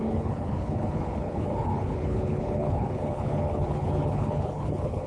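A steady low machine hum with several held tones over a rumble, unchanging throughout.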